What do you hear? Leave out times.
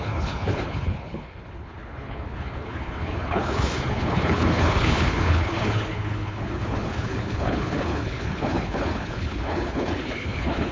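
Loaded freight wagons rolling past close at speed, a continuous rumble with wheels clattering over the rail joints.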